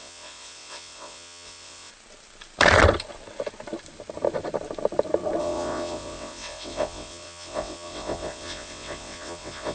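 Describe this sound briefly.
Underwater shot of a band-powered speargun.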